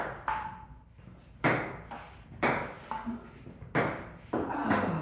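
Table tennis rally: the ball clicking sharply off the paddles and bouncing on the table, about one to two hits a second.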